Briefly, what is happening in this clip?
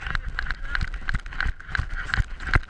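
Handling noise from a GoPro camera mounted on a running puppy's harness: rapid, uneven knocks and rubbing as the mount jolts with each stride.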